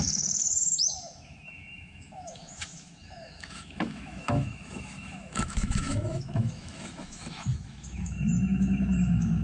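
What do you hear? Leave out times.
Birds chirping and singing, short repeated calls throughout.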